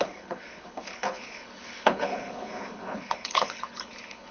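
Small water splashes and light knocks in a plastic infant bathtub, a scatter of short sounds with the biggest about two seconds in and a quick run of them around three and a half seconds.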